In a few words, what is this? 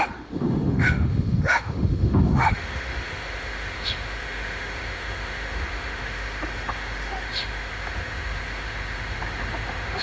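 dog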